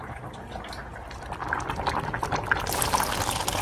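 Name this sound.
boiling liquid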